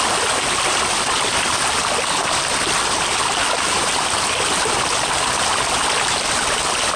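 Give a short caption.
Shallow stream flowing over small rocks, a steady, unbroken rush and splash of running water.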